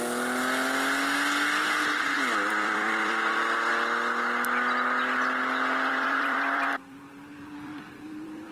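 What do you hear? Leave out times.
BMW E36 323i's straight-six engine driven hard, its pitch climbing and dropping again and again as the throttle is worked while the car slides on dusty concrete, with tyre scrub underneath.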